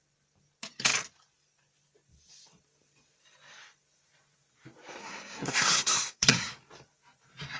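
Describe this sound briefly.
Metal baking tray being handled as a baked sponge sheet is loosened and turned out.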